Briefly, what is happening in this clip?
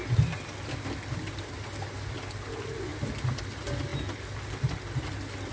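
Steady rain with irregular drops tapping close by, and a pigeon cooing now and then through it.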